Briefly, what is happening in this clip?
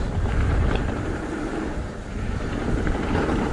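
Downhill mountain bike (Cube Two15 on VeeTire Snap WCE tyres) riding fast down a trail.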